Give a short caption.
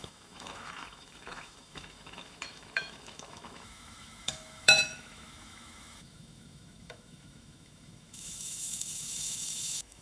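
Pot of rice on a gas stove: rice water foaming and bubbling while it is stirred with a spoon, with scrapes and light clinks.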